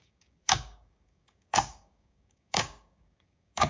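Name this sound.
slime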